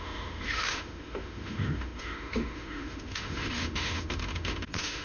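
Hatsan 125 Sniper .177 breakbarrel air rifle with Vortex gas piston being loaded and fired: a loud clack about half a second in as the barrel is closed, small clicks and knocks of handling as it is brought onto the bipod, then a single sharp shot near the end.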